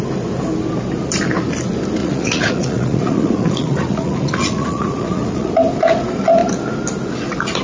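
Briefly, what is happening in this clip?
Close-miked eating sounds: chewing and mouth clicks, with fingers mixing rice on a metal plate. Scattered sharp clicks and taps come through.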